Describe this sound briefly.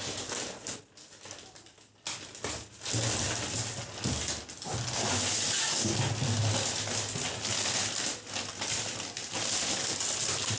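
Clear plastic wrapping crinkling and rustling as a packed pedestal fan's guard and blades are handled and unwrapped, with the cardboard box rubbing and scraping.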